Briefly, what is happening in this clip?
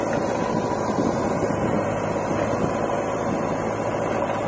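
Steady diesel engine drone of a JCB 3DX backhoe loader working its rear digging arm to load soil into a tractor trolley.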